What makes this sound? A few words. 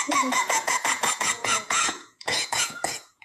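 human voice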